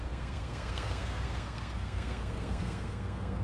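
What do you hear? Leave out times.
Steady low rumble of traffic on the Throgs Neck Bridge approach overhead, mixed with small waves washing over the rocky shore and wind on the microphone.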